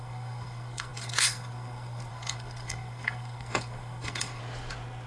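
Plastic clicks and snaps from a Dish Network remote's case clips being pried apart: one sharp snap about one and a half seconds in, then scattered lighter ticks, over a steady low hum.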